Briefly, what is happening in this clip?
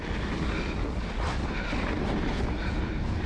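Specialized Turbo Levo e-mountain bike descending a gravel trail at speed: steady tyre rumble and wind buffeting the microphone, with constant clatter and rattling from the bike over rough ground.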